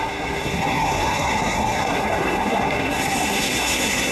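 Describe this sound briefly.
Underwater ambience picked up by a camera in its waterproof housing on a coral reef: a steady rushing noise of the water, strongest in the low range.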